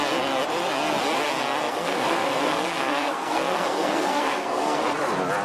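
Several two-stroke motocross bike engines revving hard together, their overlapping notes rising and falling constantly as the riders work the throttle over the jumps.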